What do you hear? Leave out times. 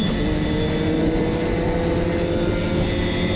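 Several Simson two-stroke mopeds running together.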